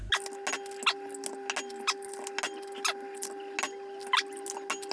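Eggs being cracked on the rim of a ceramic bowl, sped up: a quick, irregular run of sharp shell cracks and taps, with a steady hum beneath.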